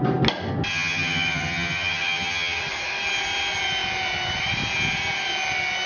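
A single hammer blow on a punch held against hot steel about half a second in. Then a Ryobi electric belt sander runs steadily on a wooden board, a steady motor whine whose pitch wavers slightly under load.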